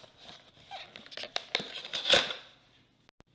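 Cardboard trading-card blaster box being opened by hand: a run of small clicks and crackles as the glued lid flap is worked loose, then a short, louder tearing sound about two seconds in as the flap comes free.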